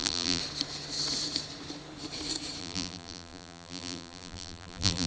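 Soft water sounds from a canoe being paddled: drips and light splashes from the paddle, with a cluster of louder splashes near the end.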